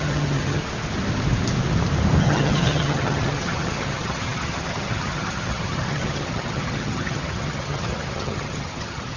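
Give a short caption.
Steady rain with rolls of thunder.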